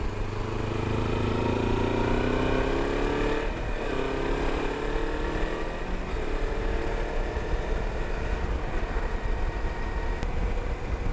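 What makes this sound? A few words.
motorcycle engine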